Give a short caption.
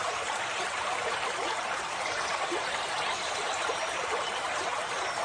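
Heavy rain hissing onto a forest pond.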